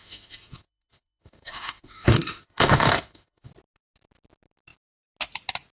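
Scraping and clicking from hands and a thin metal tool working the small date-band wheel of a Trodat Printy Dater 4810 stamp: two short rasping scrapes about two and three seconds in, then a few light clicks near the end.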